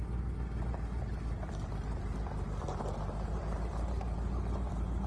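Jeep Renegade's engine running steadily as the Jeep pulls away slowly across gravel.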